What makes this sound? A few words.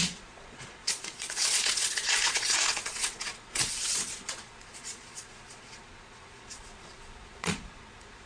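card pack wrapper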